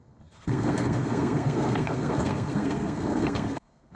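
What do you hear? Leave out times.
Kitchen food-prep sounds: a knife knocking irregularly on a cutting board, with other handling clicks.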